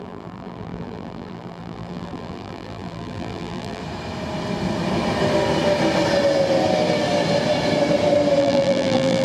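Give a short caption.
Virgin Trains electric express passenger train approaching and running through the station at speed.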